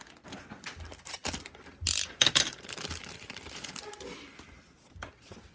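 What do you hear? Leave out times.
A plastic toy phone being handled and turned over in the hands.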